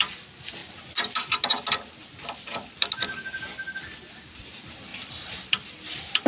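Metal spanner clicking and scraping against the nut and adjusting screw of a công nông engine's valve gear as it is turned, with a quick cluster of sharp clicks about one and a half seconds in and single clicks here and there.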